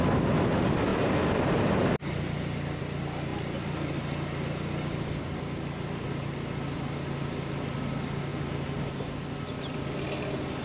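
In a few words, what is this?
wind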